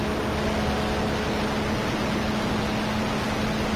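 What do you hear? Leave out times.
O.S. Max .25 LA two-stroke glow (nitro) model engine running steadily at high speed in flight, heard through an onboard camera microphone with heavy wind rush over the airframe.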